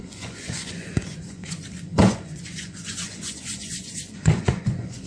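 Hands working soft yeast dough for sfenj in a bowl, pinching off pieces to shape into balls: soft rubbing and handling, broken by a few sharp knocks, the loudest a single thump about two seconds in.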